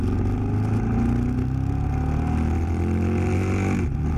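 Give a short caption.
BMW F850GS's 853 cc parallel-twin engine heard from on board while riding, its pitch rising and falling as it accelerates and changes gear.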